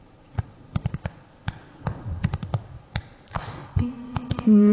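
Sparse, irregular clicks and taps, then near the end a woman starts humming one steady low note, faint at first and then loud and held.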